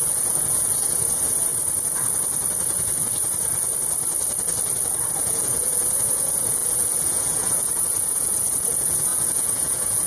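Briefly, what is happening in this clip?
Crickets chirring in a steady, high-pitched chorus.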